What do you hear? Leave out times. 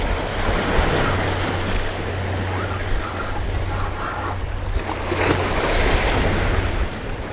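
Small waves washing and splashing against rocks, with wind on the microphone.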